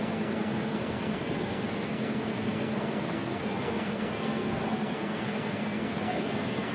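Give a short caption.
Indian Railways passenger train coaches rolling along a station platform: a steady, loud rumble of wheels on the rails, with a brief high-pitched wheel squeal late on.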